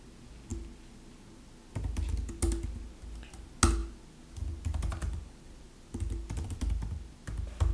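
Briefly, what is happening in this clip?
Typing on a computer keyboard in quick bursts of keystrokes.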